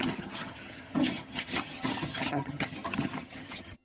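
A few scattered light knocks and scrapes, the loudest about a second in, with more around the middle.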